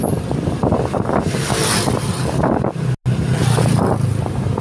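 Wind buffeting the microphone of a moving motorcycle, over the motorcycle's engine running steadily at road speed. The sound cuts out for an instant about three seconds in.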